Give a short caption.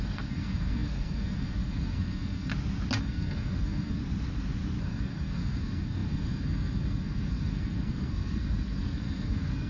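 Steady low mechanical rumble.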